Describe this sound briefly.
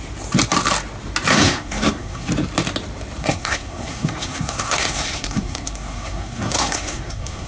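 Plastic bag crinkling and rustling in short, irregular bursts as a dog noses and digs into it.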